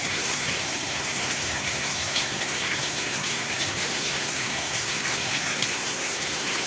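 Heavy rain falling, a steady even hiss with a few faint ticks of drops.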